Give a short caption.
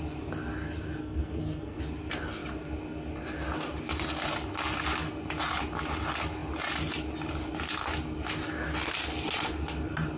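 Seventy-year-old hand-made scissors cutting paper in a test after restoration.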